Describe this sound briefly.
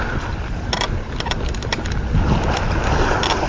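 Bicycle rolling over a rough dirt path: a steady low rumble with frequent sharp clicks and rattles as the bike jolts over bumps.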